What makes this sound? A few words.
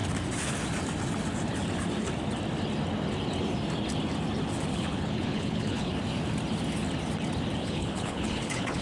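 footsteps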